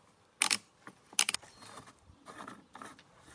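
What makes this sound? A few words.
chainsaw chain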